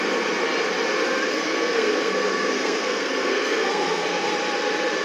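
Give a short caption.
Steady, loud rushing of blown air from a small electric blower, with a faint motor whine.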